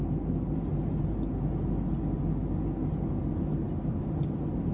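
Boeing 767-300 cabin noise in flight: a steady, even low rumble of engines and airflow, with a few faint light clicks.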